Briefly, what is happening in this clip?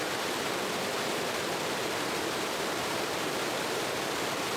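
Snowmelt mountain stream rushing and splashing down a small cascade over boulders, a steady, even roar of white water.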